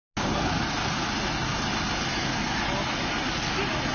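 Engines of vintage trucks or buses idling: a steady, low, dense rumble.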